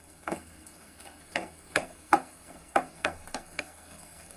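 Flat spatula knocking and scraping against a kadai while stirring chunks of tomato and onion: sharp, irregular clicks, roughly two or three a second.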